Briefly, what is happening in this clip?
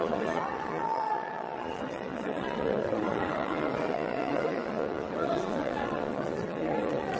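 Many people talking at once in a large sports hall, a steady murmur of overlapping voices with no single voice standing out.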